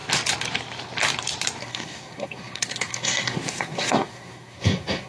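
Foil-wrapped chocolates being handled and set down on a whiteboard: crinkling foil with small irregular taps and clicks.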